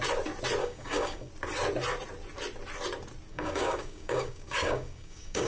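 Metal spoon scraping and stirring a thick, dry garlic chutney paste in a nonstick kadhai, with rasping strokes about twice a second. Near the end come a few sharp clinks of the spoon against the pan, louder than the stirring.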